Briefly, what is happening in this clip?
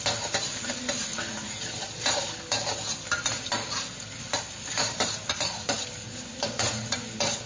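Chopped garlic and ginger sizzling in hot oil in a stainless steel wok while a metal spatula stirs them, scraping and clacking against the pan in quick irregular strokes. The sizzle slowly quietens.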